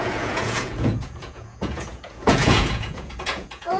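Scraping and rattling, then a heavy knock about two and a half seconds in.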